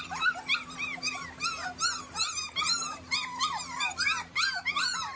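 A litter of puppies whining and yipping together: a rapid run of short, high cries that rise and fall, several a second and overlapping one another.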